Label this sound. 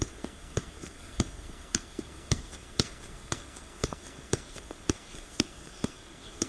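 football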